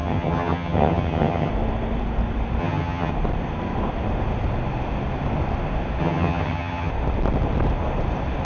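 Wind buffeting the microphone: a loud, steady rumble, with the hiss of splashing fountain water behind it.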